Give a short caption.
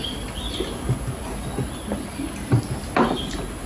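Eating by hand at a table: several sharp clicks of plates and glass bowls.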